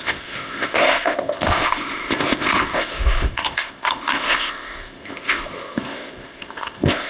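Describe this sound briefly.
Scattered knocks and clicks of metal parts being handled.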